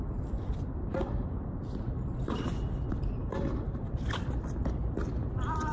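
Tennis rally: a ball being struck by rackets and bouncing on a hard court, a run of sharp pops about a second apart, the loudest about three and a half seconds in.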